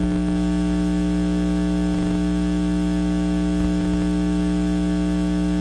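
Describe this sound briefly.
A steady electrical hum made of a few constant tones, unchanging throughout, with faint occasional ticks.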